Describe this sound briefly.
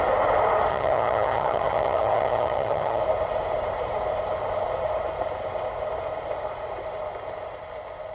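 Hand-held hair dryer running at a steady whine with rushing air, blowing wet acrylic pouring paint across a canvas.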